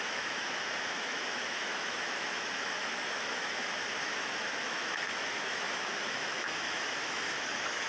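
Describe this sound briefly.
Waterfall: a steady, even rush of falling water, with a few faint clicks over it.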